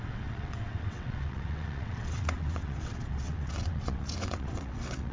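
Piece of corrugated cardboard handled close to the microphone, giving scattered scratchy rustles and clicks that start about halfway in, over a steady low hum.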